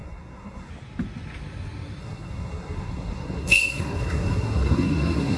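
Renfe Civia series 463 electric commuter train moving along the platform at low speed, its rail rumble growing louder with a rising whine. A sharp click comes about three and a half seconds in.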